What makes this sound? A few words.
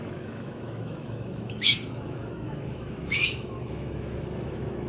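lovebird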